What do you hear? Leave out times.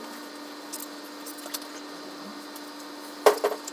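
Scattered light clicks and knocks from hands working at the oil filler neck of a Honda snowblower engine, over a steady hum.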